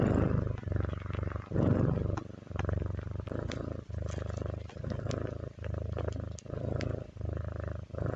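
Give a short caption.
Turkish Angora cat purring steadily while being stroked on the head, the purr swelling and fading with each breath.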